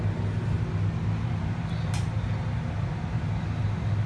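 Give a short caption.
Steady low hum inside an enclosed Centennial Wheel gondola during the ride.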